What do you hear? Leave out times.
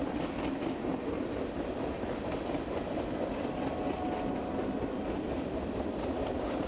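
Freight train cars, boxcars and tank cars, rolling past close by: steel wheels clicking over the rail joints under a steady rumble and rattle of the cars.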